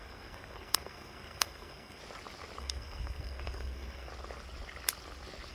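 Oil sizzling and bubbling in a cast-iron Dutch oven over a campfire as battered fish and chips deep-fry, with three sharp pops.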